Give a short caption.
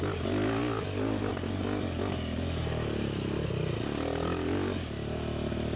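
Off-road race motorcycle engine revving hard and dropping off again and again as the throttle is worked through the trail, with clattering and scraping from the machine over rough ground.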